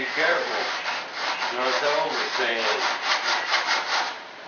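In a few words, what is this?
sanding block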